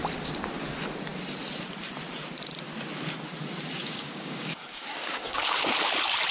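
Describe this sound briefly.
Water sloshing and lapping around a float tube.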